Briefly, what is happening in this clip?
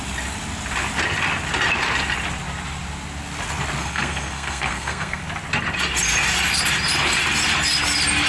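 CAT tracked excavator's diesel engine running steadily while its bucket scrapes and pushes loose gravel.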